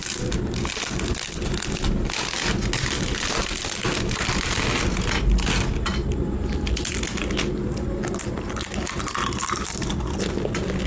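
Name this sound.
eating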